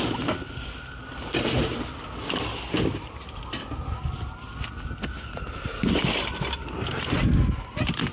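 Plastic tarps and weeds rustling in several short bursts as they are pushed aside. A siren wails faintly in the distance with a slow rising and falling pitch.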